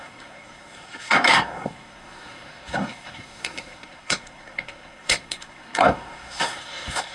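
Small flush cutters snipping the excess leads of a freshly soldered battery holder on a circuit board, amid handling of the board and tools: a string of sharp clicks, the loudest about six seconds in, after a longer clattering knock about one and a half seconds in.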